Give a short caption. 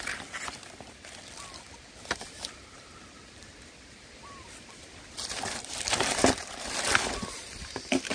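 Thin plastic bag crinkling and rustling as hands dig through old phones inside it, with hard clicks of the phones knocking against each other.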